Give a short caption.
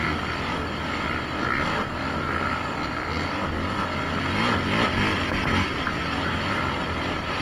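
Yamaha Raptor 700 quad's single-cylinder engine running, its level rising and falling.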